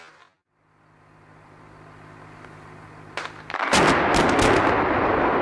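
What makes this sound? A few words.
demolition explosion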